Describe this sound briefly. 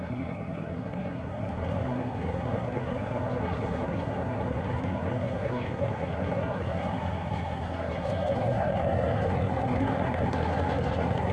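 Chevrolet Corvette C7 Z06's supercharged 6.2-litre V8 idling steadily through its quad exhaust, a deep even note.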